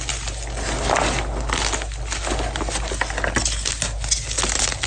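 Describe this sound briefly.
Pink-dyed gym chalk blocks being crushed and crumbled by hand: soft and crunchy, a continuous crackly crumbling with many small clicks and a few sharper snaps as chunks break apart.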